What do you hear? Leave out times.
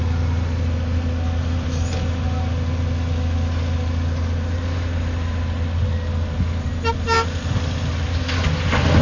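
Heavy diesel engines of a Caterpillar excavator and dump trucks running steadily.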